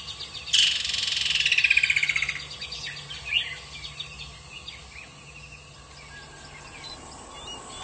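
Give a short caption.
Wild birds calling over a steady high-pitched insect hiss.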